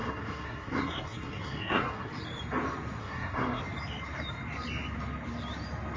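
Small birds chirping in short high calls over a steady outdoor rumble, with soft knocks at a regular pace of about one a second.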